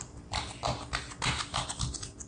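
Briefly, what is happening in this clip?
Hands handling and shaping soft bread dough on a marble worktop: scattered soft pats, presses and rubbing sounds, with a few sharper taps against the stone.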